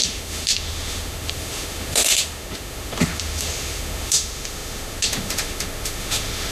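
Mahjong tiles clacking as they are drawn, set down and discarded on the table: single sharp clicks about every second, with a quick double clack about two seconds in, over a low steady hum.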